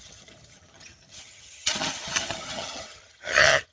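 A mountain bike and rider crashing into a shallow creek: a sudden loud splash and clatter about two seconds in, followed near the end by a short, loud cry from a person.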